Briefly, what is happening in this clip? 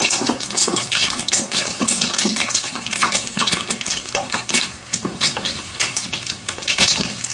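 Egg-coated beef and potato kebabs deep-frying in hot oil: a dense, continuous crackling sizzle that starts as the first kebab goes into the oil, with louder pops here and there as more kebabs are slipped in.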